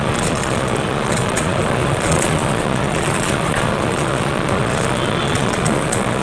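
Scissor blades scraping and snipping into a solid mothball cake, giving faint scratchy crunching with small clicks. One sharper click about three seconds in.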